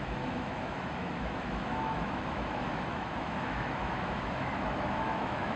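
Steady city street traffic noise: a low rumble of passing vehicles under an even hiss, with a few faint short tones now and then.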